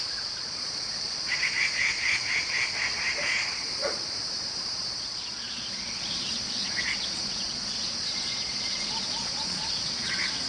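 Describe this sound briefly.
Outdoor insect chorus: a steady high-pitched drone of crickets or similar insects.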